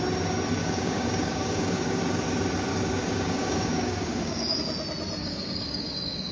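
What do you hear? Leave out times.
QS 8 kW electric hub motor spinning the motorcycle's rear wheel off the ground.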